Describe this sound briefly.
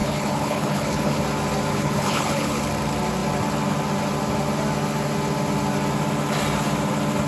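Engine-driven forage choppers running steadily.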